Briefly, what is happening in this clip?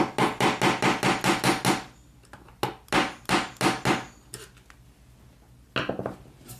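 Hand tool clicking and knocking against the aluminium top case of a 2015 MacBook Pro as the keyboard rivets are worked out.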